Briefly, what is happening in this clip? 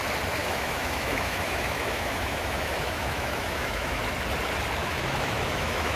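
Shallow stream rushing through a narrow stone-walled channel and spilling over small step cascades: a steady, even rush of water.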